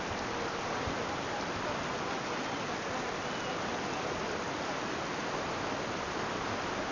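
Neelum River's fast water rushing over rocks: a loud, steady rushing noise.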